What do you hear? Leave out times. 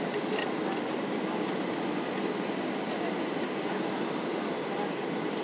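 Steady engine and airflow noise inside the cabin of a Boeing 737-700 with CFM56-7B turbofans on final approach.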